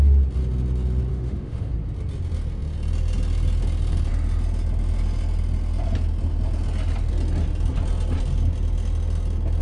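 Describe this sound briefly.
Class 168 Turbostar diesel multiple unit heard from inside the carriage while on the move: a steady low drone of the underfloor diesel engine and wheels on the rails.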